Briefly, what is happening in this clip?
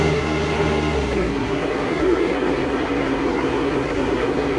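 John Deere 1025R compact tractor's three-cylinder diesel engine running at high revs.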